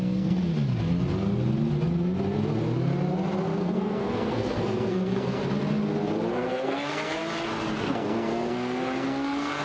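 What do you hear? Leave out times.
Porsche 997's flat-six engine heard from inside the cabin: it idles steadily.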